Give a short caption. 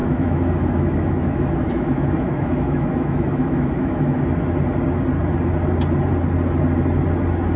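Steady cabin noise inside a Boeing 737-800 in flight: a constant low hum from its CFM56-7B turbofan engines over the even rush of air along the fuselage.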